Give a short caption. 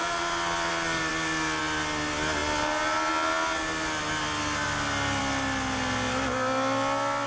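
Yamaha FZR250R's small, high-revving inline-four engine pulling uphill, its pitch rising and falling with the throttle through the bends.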